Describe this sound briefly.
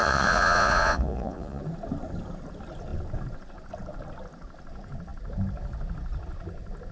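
A scuba diver breathing through a regulator underwater, three breaths.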